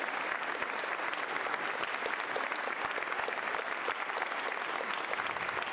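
A large audience applauding: dense, steady clapping that starts abruptly.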